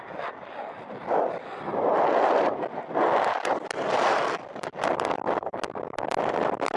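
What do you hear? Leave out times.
A car driving fast over loose volcanic sand, heard at an open window: a rushing noise of wind and tyres that comes in gusts, full of sharp ticks and crackles.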